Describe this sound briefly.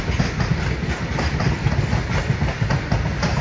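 Long Indian Railways goods train of covered and open freight wagons rolling past, a steady rumble with wheels clattering over the rails.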